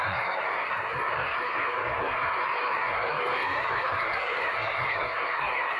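Constant massed chirping of a crowded flock of broiler chickens about 24 days old, blending into a steady hiss, with a low fluttering rumble beneath.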